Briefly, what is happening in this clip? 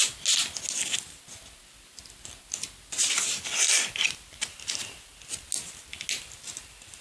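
Paper being cut with small hand scissors and handled.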